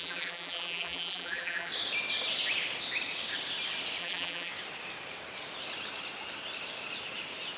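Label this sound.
songbird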